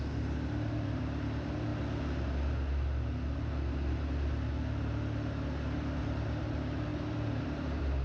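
Suzuki GSF600 Bandit's carbureted inline-four idling steadily, settling down after a spritz of starter fluid, with a slight dip in pitch and level near the end. The idle has been erratic, which the owner takes for a vacuum leak at an intake boot.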